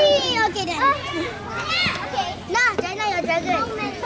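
Children's voices: several kids talking and calling out over one another in high-pitched, lively chatter.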